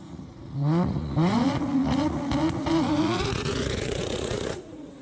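Car engine revving hard during a burnout. Its pitch climbs steeply about a second in, then holds high and wavers for a few seconds before dropping off near the end.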